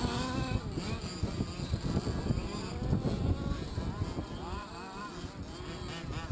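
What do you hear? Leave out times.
Small two-stroke petrol engines of 1/5-scale RC cars such as the HPI Baja and Losi 5ive, buzzing and revving up and down as they race round a dirt track.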